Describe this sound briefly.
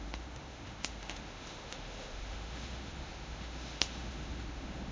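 Wood campfire crackling, with a handful of sharp pops scattered through.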